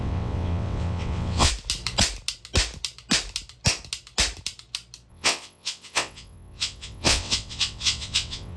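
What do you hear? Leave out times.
Steady low hum, broken by two runs of rapid sharp clicks or snaps.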